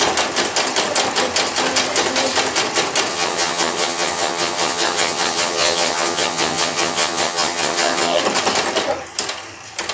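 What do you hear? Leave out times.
CNY E900 portable computerised embroidery machine stitching a test design, its needle running in a fast, even rattle of stitches.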